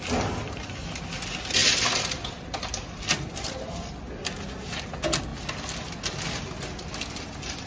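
Plastic packing film rustling and crinkling in short bursts as it is pulled and pressed over the stainless steel forming collar of a vertical packing machine, over a steady low hum.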